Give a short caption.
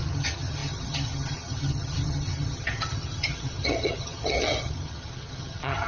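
Steel spoon stirring and scraping chopped onion, green chilli and garlic frying in a clay pot, with scattered clicks of the spoon against the pot over a faint sizzle.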